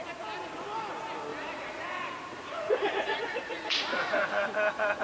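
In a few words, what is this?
cricket players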